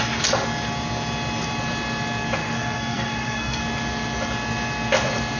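A few short, sharp metal clicks as a snap hook on a patio curtain's tie-down strap is worked onto a floor-mounted D-ring, over a steady low hum.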